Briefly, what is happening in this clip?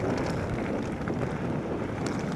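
Heavy wind rushing over a handlebar-mounted camera's microphone as a mountain bike descends at about 28 mph, mixed with the rattle of the tyres and bike on a loose gravel track.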